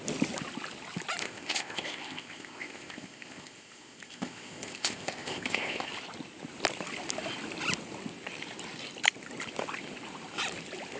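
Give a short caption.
Sea kayak paddling: double-bladed paddle strokes swishing through the water, with splashes, sharp drips and water lapping at the hull.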